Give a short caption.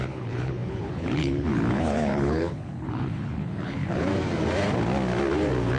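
Several motocross bikes racing on a dirt track, their engines revving up and down over and over as the riders accelerate, back off and accelerate again.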